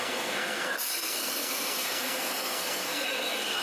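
Steady train noise with a hiss that steps up suddenly about a second in; faint high-pitched wheel squeal begins near the end.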